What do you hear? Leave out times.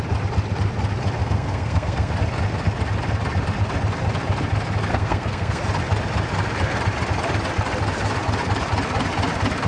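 Old tractor engine running with a steady, low, throbbing beat as the tractor drives slowly past, towing a wagon.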